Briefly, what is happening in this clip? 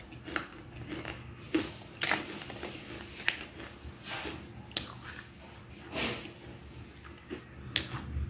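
Close-up biting and chewing of a dry chunk of black edible clay.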